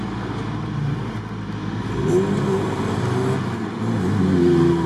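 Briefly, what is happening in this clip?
Nissan Patrol off-roader's engine revving up and down unevenly as it pushes through deep, water-filled mud ruts, with tyres churning through the mud. It grows louder as it comes closer.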